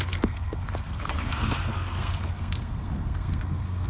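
A hooked salmon splashing and thrashing at the surface beside the boat as it is fought toward the landing net, with a burst of splashing about one and a half seconds in. Under it runs a steady low rumble of boat noise and wind on the microphone.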